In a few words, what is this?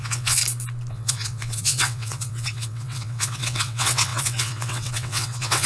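booster pack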